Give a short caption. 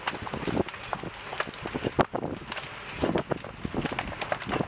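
Large building fire crackling and popping: many sharp, irregular cracks.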